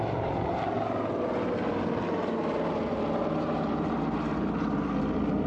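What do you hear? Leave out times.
Twin radial engines and propellers of a Douglas DC-3 droning in a low pass overhead.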